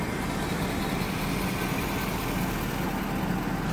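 Ford F350's 6.7-litre Power Stroke diesel V8 idling, a steady low hum heard from inside the cab.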